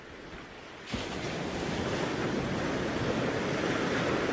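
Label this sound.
sea waves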